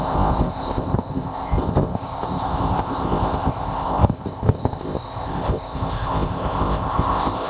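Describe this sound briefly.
Airbus A319 jet engines running at high power for takeoff: a steady, loud jet roar with a thin high whine over it that fades out late on.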